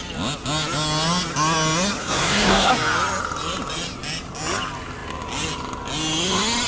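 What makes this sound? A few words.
RC car engine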